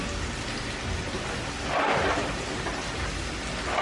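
Paper towel rustling: a short crackle about two seconds in, then steady crumpling from about four seconds in as a child wipes paint off her hands with it.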